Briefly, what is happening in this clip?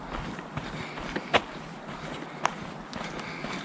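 Footsteps walking on a dirt forest trail, a steady patter of small crunches and clicks.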